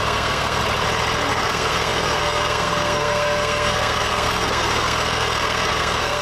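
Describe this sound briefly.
Portable bandsaw mill's engine idling steadily, with a few sharp wooden knocks and clatters as boards are handled on the mill bed.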